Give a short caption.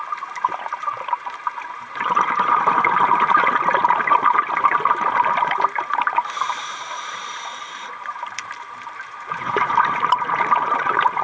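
Scuba diver breathing through a regulator underwater: a short hiss on each inhale.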